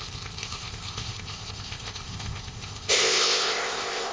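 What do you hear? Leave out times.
Sliced onions and whole spices (cinnamon, cardamom, cloves) sizzling quietly in hot ghee.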